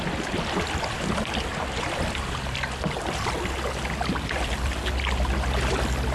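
Kayak paddling: irregular splashes and drips of the paddle blades with water lapping at the hull. A low steady hum comes in partway through and grows louder in the second half.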